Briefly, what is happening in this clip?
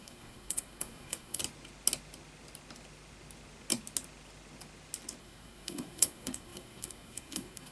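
Lock pick and tension wrench working the pins of a brass Avocet pin-tumbler padlock.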